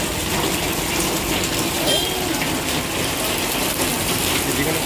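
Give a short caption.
Heavy rain pours down steadily.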